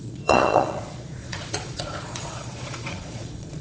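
Light handling noises of kitchen things on a countertop: one sharp knock about half a second in, then a few faint scattered clicks.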